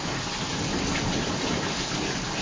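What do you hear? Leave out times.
Rain falling steadily during a thunderstorm.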